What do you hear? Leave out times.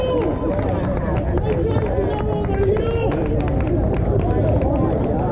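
Pickleball paddles popping against balls on several outdoor courts, many sharp ticks at uneven intervals, over players' voices and a steady low rumble.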